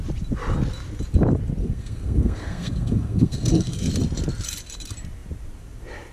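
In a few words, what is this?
climbing gear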